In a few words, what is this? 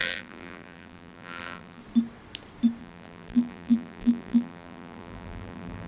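phone tapping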